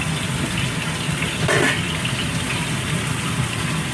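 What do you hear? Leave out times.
Food frying in a hot oiled pan, a steady sizzle, with four sharp knocks of cookware.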